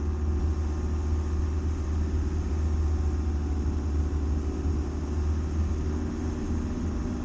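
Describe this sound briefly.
Dacia Duster driving off-road: a steady low engine and road rumble.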